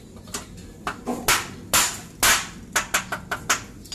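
Hammer blows, about a dozen in an uneven rhythm, the heaviest ones near the middle, struck at the foot of an aluminum sliding door frame during its installation.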